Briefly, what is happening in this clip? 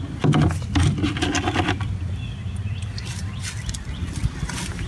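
A plastic collection bin being pulled out and handled beside a wooden frame.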